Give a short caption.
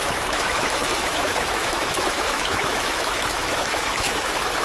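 A small brook running shallowly over stones.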